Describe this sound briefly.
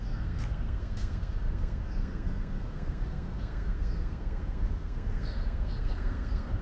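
Outdoor ambience: a steady low rumble throughout.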